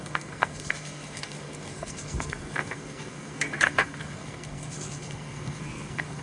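Light clicks and knocks as a spirit level and steel camera-dolly track rails are handled while the track is being levelled, in small clusters about a half, two and a half and three and a half seconds in. A steady low hum runs underneath.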